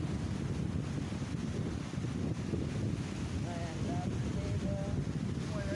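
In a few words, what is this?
wind noise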